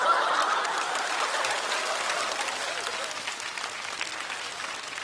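Studio audience applauding, loudest at the start and slowly dying away.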